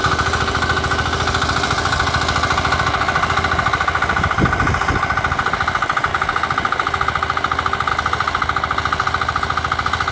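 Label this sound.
tiller engine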